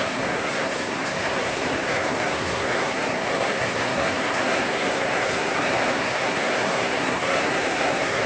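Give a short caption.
Steady rain falling on a paved yard, an even hiss of drops splashing on the wet paving.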